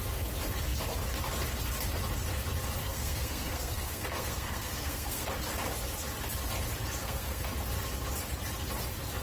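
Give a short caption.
Rain falling during a thunderstorm, with scattered drop ticks over an even hiss and a steady low rumble underneath.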